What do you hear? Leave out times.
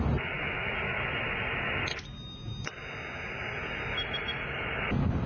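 Barrett 2050 HF transceiver's loudspeaker giving out receiver noise and static.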